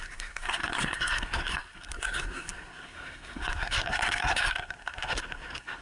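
Hamster right at the microphone, scratching and pawing at the camera and rustling the wood-shaving bedding: close, rapid clicks and scrapes in two spells, the second and louder one about three and a half to five and a half seconds in.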